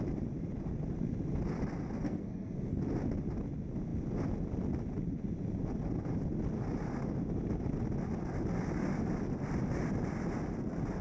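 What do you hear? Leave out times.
Steady wind rushing over the microphone of a camera mounted on the roof of a moving car, mixed with the car's tyre and road noise.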